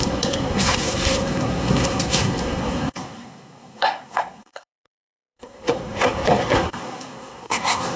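Chef's knife chopping garlic cloves on a wooden cutting board: sharp taps of the blade on the board in short clusters, starting about four seconds in after a few seconds of faint steady noise.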